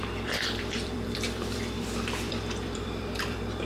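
A person biting into and chewing a sauce-covered burger: a few soft, wet smacking clicks spread over the four seconds, over a steady low hum.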